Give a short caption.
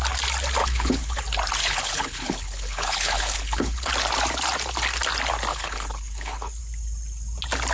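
Water sloshing and splashing as a gold pan of sand and gravel is swirled and dipped in a shallow stream.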